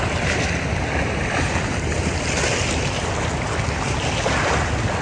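Steady seaside ambience: wind buffeting the microphone over the wash of sea water against a seawall.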